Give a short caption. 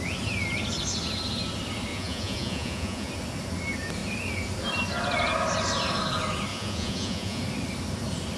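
Dawn chorus.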